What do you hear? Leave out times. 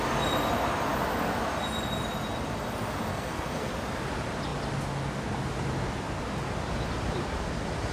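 City street traffic noise: a steady roar of road vehicles passing.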